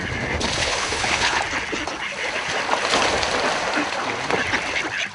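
Mallards splashing across a pond, churning the water. The rush of splashing comes in suddenly about half a second in and keeps going.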